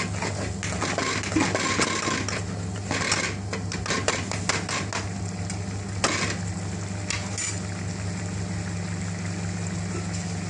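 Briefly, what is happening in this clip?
A metal spoon stirring and scraping a curry sauce in a metal pan.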